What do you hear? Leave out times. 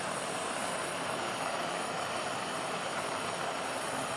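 Gas burner running, a steady rushing noise of its blue flame jetting against a fire-resistant panel in a flame test.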